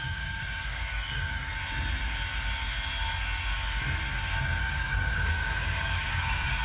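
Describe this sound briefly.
Underwater ambient noise picked up by a camera in a rock cave.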